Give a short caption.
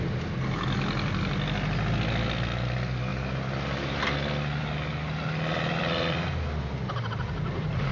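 Engine of a small passenger vehicle running while riding, heard from inside the cabin.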